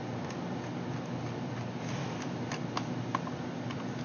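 Steady background hum, with a few faint, sharp clicks from a small screwdriver and fingers working the screws at the edges of the GPS unit's casing.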